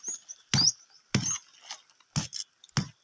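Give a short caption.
A hand-held stone pounding a piece of wood against a larger rock.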